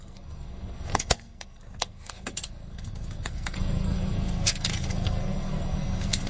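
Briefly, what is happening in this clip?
A car tyre rolling slowly over small plastic toys, with many sharp cracks, snaps and crunches of breaking plastic and gravel over the low rumble of the car running, in several separate takes.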